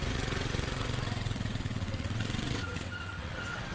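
Royal Enfield Himalayan's single-cylinder engine running with a steady low thump. It fades somewhat after about two and a half seconds as the motorcycle moves off.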